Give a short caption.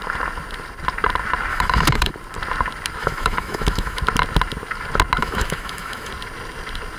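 Mountain bike riding fast down a gravel trail, heard from a handlebar-mounted camera.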